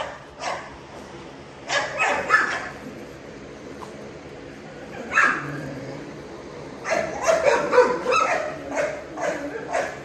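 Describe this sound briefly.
Several young American bully puppies yipping and barking in quick short bursts as they play-fight.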